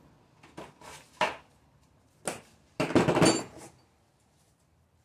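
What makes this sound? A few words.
hand tools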